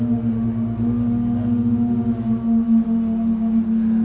singing in the Chromatico sculpture, Tallinn
singing in the Chromatico sculpture by lukas Kuhne